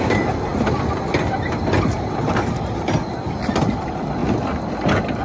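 Narrow-gauge carriages and wagons rolling slowly past close by, their wheels knocking and clicking irregularly over the rail joints over a steady rumble.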